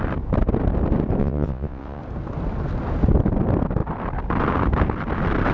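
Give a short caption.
Wind buffeting a camera microphone mounted on the outside of a moving Ford Fiesta, over the car's road and engine noise on a snow-covered road, with a few brief lulls.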